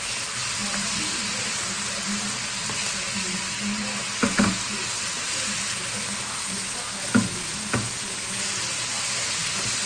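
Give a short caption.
Spinach leaves and stems sizzling in a non-stick frying pan while a silicone spatula stirs them, with a steady hiss and a few short knocks of the spatula against the pan.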